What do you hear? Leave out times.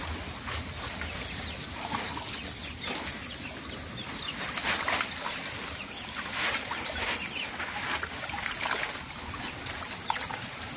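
Pond water sloshing and splashing as a person wades through it, gathering and hauling a fine-mesh fish-fry net, with poultry clucking throughout.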